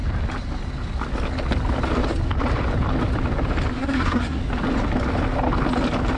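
Downhill mountain bike rolling down a loose dirt and gravel track, with wind rushing over the microphone and the knobby tyres crunching over stones, joined about one and a half seconds in by a steady hum that holds through the rest. Scattered small clicks and rattles from the bike and stones run throughout.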